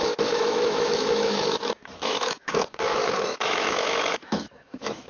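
A power tool cutting, its motor running in several runs of one to two seconds with short, sudden stops between them.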